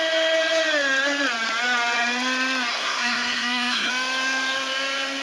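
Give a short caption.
Radio-controlled jet boat's 5800kv brushless motor driving an NQD jet unit, a steady whine.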